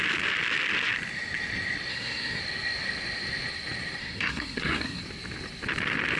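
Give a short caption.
Riding noise from a bicycle-mounted camera.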